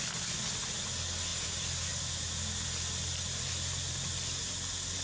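A steady low mechanical hum, like an idling engine, under a constant even hiss, with a few faint clicks.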